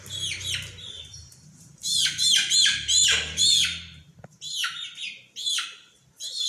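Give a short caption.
Young chickens peeping in bursts of rapid, high-pitched calls, with short quieter gaps between the bursts.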